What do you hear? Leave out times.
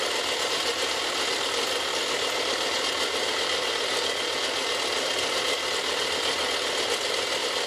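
Milling machine running steadily with its cutter milling a plastic block, a continuous mechanical whir of spindle and cut with no pauses.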